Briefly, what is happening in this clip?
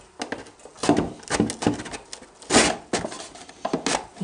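Small fir divider board being slid and pressed into the dado slots of a wooden tool box: irregular knocks, taps and scraping of wood rubbing against wood.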